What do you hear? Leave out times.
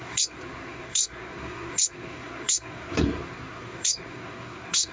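Male degu giving its alarm call, the warning call of a male after mating.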